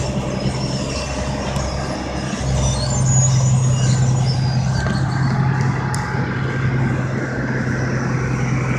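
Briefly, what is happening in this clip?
Heavy diesel engine of a tracked road milling machine running steadily as the machine crawls along a lowboy trailer deck, with the hum swelling slightly at times.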